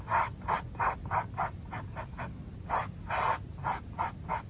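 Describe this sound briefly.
Paintbrush stroking paint across a stretched canvas: faint swishing, with a few longer strokes.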